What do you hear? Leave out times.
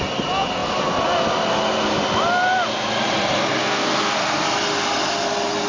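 Two farm tractors, a John Deere and a Steyr, racing at full throttle.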